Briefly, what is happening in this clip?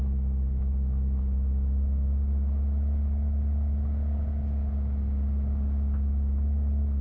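A motor vehicle's engine running steadily as a low drone.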